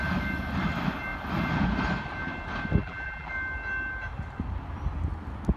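A train rumbling as it moves away, fading, with a steady high ringing tone that stops about four seconds in. Two sharp knocks come about two and a half seconds in and near the end.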